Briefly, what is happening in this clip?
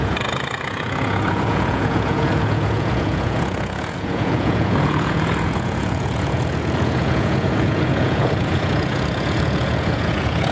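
Engines of a line of vintage farm tractors (Oliver, Allis-Chalmers and Farmall) running as they drive past one after another.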